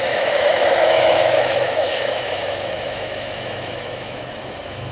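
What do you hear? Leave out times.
Battery-powered RC monster truck running fast on asphalt.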